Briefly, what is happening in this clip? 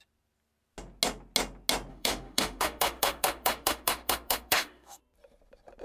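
Rusty cast-iron hand-crank coffee grinder being taken apart by hand: metal parts scraping, rubbing and clinking against each other as tools work them loose.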